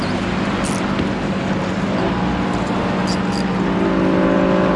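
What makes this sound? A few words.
outboard motor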